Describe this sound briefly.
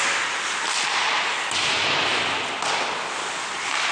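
Ice hockey play: a steady rink hubbub with several sharp cracks of sticks and puck.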